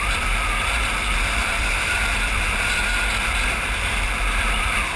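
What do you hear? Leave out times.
Motorcycle pulling away and accelerating.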